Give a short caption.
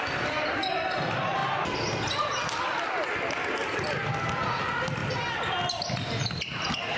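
Live basketball game sound in a gym: a ball dribbling on the hardwood floor, sneakers squeaking, and players, coaches and spectators shouting and talking.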